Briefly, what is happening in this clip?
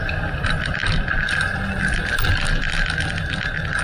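Bicycle being ridden: a steady low rumble under a constant high hum, with frequent rattles and clicks from the bike over bumps.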